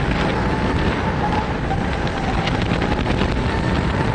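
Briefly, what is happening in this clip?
Rental go-kart heard from the driver's seat running at speed around a track, a steady rush of noise with the motor's whine slowly rising and falling as the kart accelerates and brakes through the corners.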